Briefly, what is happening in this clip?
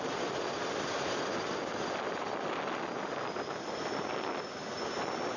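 Steady engine drone and rushing water of a large multi-deck river passenger launch passing close by on choppy water.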